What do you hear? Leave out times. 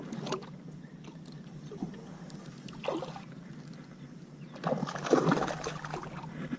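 Electric trolling motor humming low and steady for most of the time, with a few clicks from a baitcasting reel.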